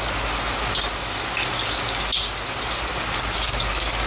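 Egg-and-flour-coated potato chops deep-frying in hot oil: a steady sizzle with scattered crackles and one sharper pop about halfway through.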